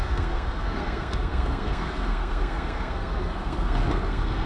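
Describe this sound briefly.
Riding noise from a moving bicycle heard on its own camera: a steady rush of wind on the microphone, heaviest in the low rumble, mixed with tyres rolling on asphalt.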